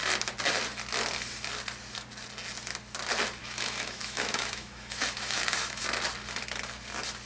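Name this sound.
body movement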